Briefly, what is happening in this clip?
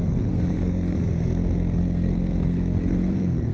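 Suzuki LTZ400 QuadSport ATV's single-cylinder four-stroke engine running loud on the trail.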